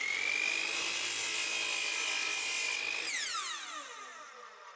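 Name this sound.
card scraper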